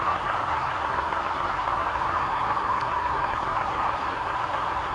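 2003 Toyota Highlander V6 idling with one front ignition coil unplugged, running steadily with no change in speed. Pulling this coil makes no difference because its cylinder is already dead: the coil is bad and is the cause of the misfire.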